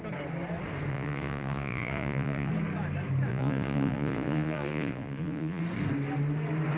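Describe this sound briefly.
A rally car's engine revs up and down again and again as it drives a tight stage, its pitch rising and falling through the gears.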